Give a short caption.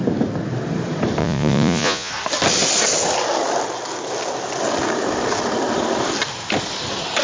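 Skateboard wheels rolling over rough asphalt, broken by several sharp clacks of the board popping and landing.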